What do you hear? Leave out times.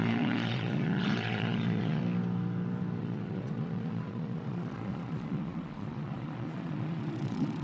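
A drone's propellers humming steadily, with the off-road race cars' engines running underneath.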